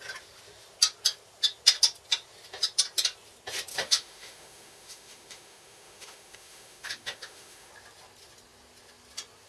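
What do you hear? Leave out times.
Clicks, knocks and a brief scraping noise of steel parts being handled and clamped in a vise.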